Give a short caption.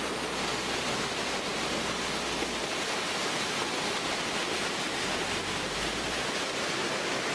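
Steady rush of water, loud and unbroken: muddy floodwater pouring down a channel, with rain falling.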